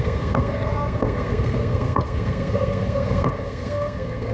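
A heavy cleaver chopping mackerel tuna on a wooden block: five sharp knocks at uneven intervals, roughly a second apart.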